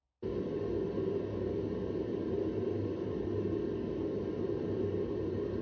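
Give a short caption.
Gas burner of a Devil Forge furnace running with a loud, steady, low rumble while it melts zinc.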